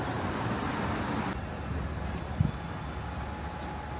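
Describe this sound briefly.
Steady traffic and road noise, a rumbling rush that changes character a few times.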